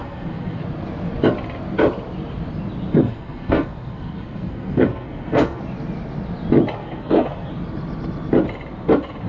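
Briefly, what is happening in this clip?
Alpine coaster sled running along its rail track at a steady pace, with a low rumble.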